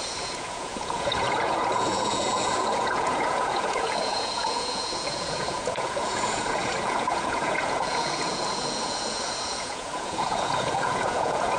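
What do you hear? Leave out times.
Scuba diver breathing through a regulator underwater, heard faintly.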